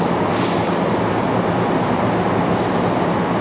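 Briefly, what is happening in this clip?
MARC commuter train standing at the platform with its locomotive running: a loud, steady, even rumble and hiss with a low hum.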